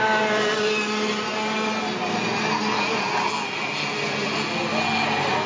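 Racing kart engines at high revs as several karts pass along the straight, several engine notes overlapping and shifting in pitch.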